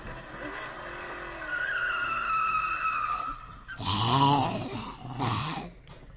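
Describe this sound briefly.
Car driving off with tyres squealing in a long falling whine.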